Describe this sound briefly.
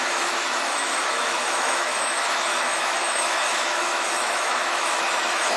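Steady whooshing turbine noise with a faint high whine, from aircraft engines running on a carrier flight deck.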